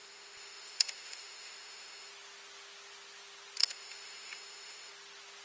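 Crop-A-Dile hand hole punch snapping through chipboard twice, about three seconds apart, each sharp click followed by a softer rattle of the tool.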